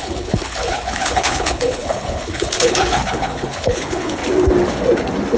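A flock of domestic pigeons cooing in low, warbling bursts while pecking at mixed grain, with many sharp clicks and taps of beaks on seed and a few soft thumps.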